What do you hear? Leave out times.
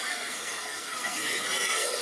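Steady rush of air with a thin motor whine from a handheld electric air appliance running on its high setting.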